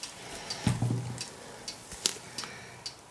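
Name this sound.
ticking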